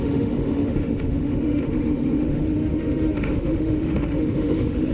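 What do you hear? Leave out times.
Steady low rumble of wind buffeting the camera's microphone and tyres rolling on pavement while riding a bicycle, with a few faint ticks.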